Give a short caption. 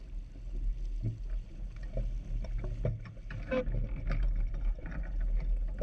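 Small sailboat under way: a steady low rumble of wind buffeting the bow-mounted action-camera microphone, with water washing along the hull.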